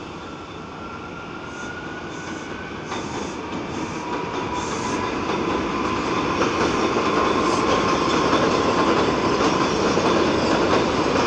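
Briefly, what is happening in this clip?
Subway train approaching and running past.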